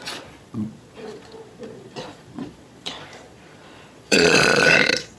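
A woman's loud burp lasting about a second, about four seconds in.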